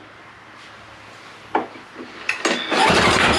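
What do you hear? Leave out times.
Two-stroke lawn mower engine (a Suzuki-built 5.5 hp 2-cycle on a commercial Toro) catching after some clicking and rattling.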